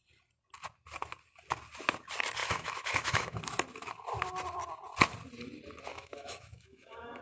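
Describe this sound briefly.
A handmade paper snack bag and the paper cut-out pieces inside it crinkling, rustling and crunching in irregular bursts as they are handled and tipped out onto a table.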